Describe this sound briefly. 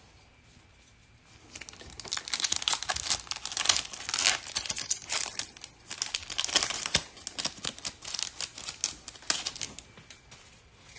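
Foil wrapper of a 2021 Select football trading-card pack being torn open and crinkled by hand.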